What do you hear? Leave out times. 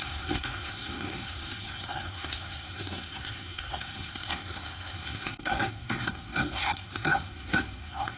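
Butter sizzling in a frying pan with a steady hiss.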